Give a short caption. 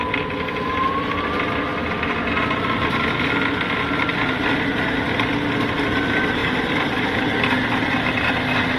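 Clausing 5914 variable-speed lathe running in back gear at the low end of its range, around 60 RPM, with a steady gear whine.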